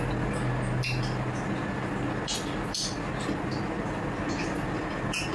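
Close-up eating sounds: a few sharp, crisp crunches at irregular intervals as a person bites and chews slices of raw fruit, over a low hum that fades out about a second in.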